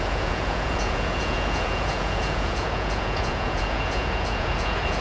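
A train running past close by: a steady, fairly loud rumble and rush of noise, with a thin steady high tone. From about a second in there is a regular high ticking, roughly three times a second.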